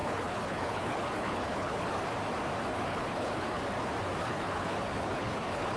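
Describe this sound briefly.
Steady rushing noise of airflow and engines heard aboard a KC-135 Stratotanker in flight.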